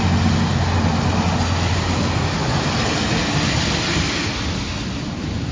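A car passing on the rain-wet street: a low engine hum, then tyre hiss on the wet road that swells to its loudest about three and a half seconds in and fades away.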